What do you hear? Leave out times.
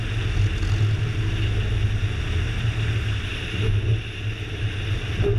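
Whisper X350 kitplane's Lycoming engine and constant-speed propeller running steadily as the aircraft rolls along the runway.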